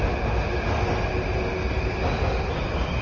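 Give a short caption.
Yamanote Line electric commuter train moving along the platform: a loud, steady low rumble of wheels on rails with a steady high whine over it.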